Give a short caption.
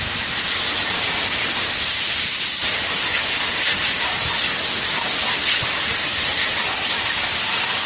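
Garden hose spray nozzle spraying water onto catfish hung from a tree, rinsing them down as they bleed from their cut tails.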